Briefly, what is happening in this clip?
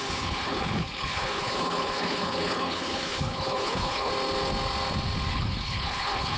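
Powerworks 1700 PSI electric pressure washer running, its motor and pump giving a steady whine, while the wand, fitted with a soap bottle attachment, sprays water onto a car's body. The hiss and splash of the spray rise and fall as the stream moves over the car.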